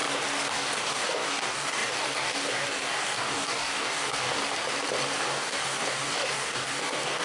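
MT-400 horizontal labeling machine running: a steady mechanical hiss with a low hum that switches on and off again and again, and many small irregular clicks as the tubes rattle along the roller conveyor under the pressing belt.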